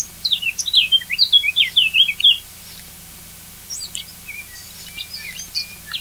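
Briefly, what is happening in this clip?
A songbird singing.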